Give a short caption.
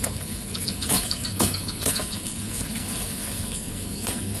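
Night-time tropical forest insect chorus, a steady high-pitched trilling with bouts of rapid ticking. Over it come scattered sharp clicks and rustles of gear and undergrowth being handled.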